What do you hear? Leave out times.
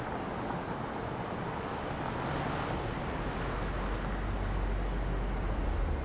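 A car pulls up over steady city traffic noise.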